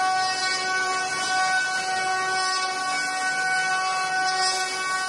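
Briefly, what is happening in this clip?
Router spindles of a multi-head 5-axis CNC wood carving machine running at speed while cutting wood: a steady whine of several fixed pitches over a hiss of cutting.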